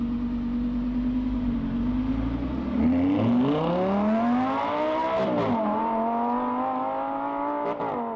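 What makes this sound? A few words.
sports car engine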